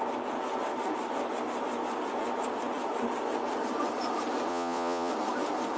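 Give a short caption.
Roll-fed label finishing machine running steadily: an even mechanical hiss with a faint, fast, regular ticking.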